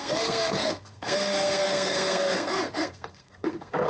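Cordless drill/driver driving a screw into a plywood board in two runs with a steady motor whine: a short one, then a longer one of about a second and a half. A few knocks of wood being handled follow near the end.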